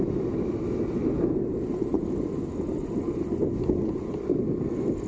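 Suzuki Access 125 scooter riding along at steady speed: a steady low rumble of wind buffeting the microphone, over the scooter's single-cylinder engine.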